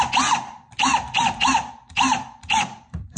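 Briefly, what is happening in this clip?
Hand screwdriver tightening a mounting screw into a plastic wallplate adapter.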